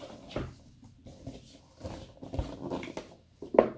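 Cardboard keyboard box being handled and opened: scattered rustles and knocks of cardboard, with a sharper knock near the end.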